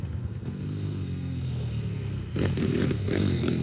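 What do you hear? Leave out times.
Motocross dirt bike engine revving.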